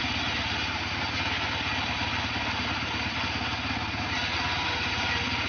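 Homemade band sawmill running steadily: an engine-like drone with a fast, even throb underneath and a hiss above it.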